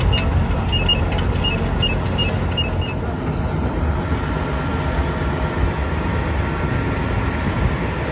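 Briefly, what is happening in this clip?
Road traffic passing at an intersection.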